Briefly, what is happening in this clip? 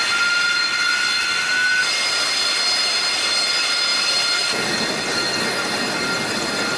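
AV-8B Harrier II's Rolls-Royce Pegasus turbofan running on a carrier flight deck: a steady high-pitched turbine whine of several tones over a rushing noise.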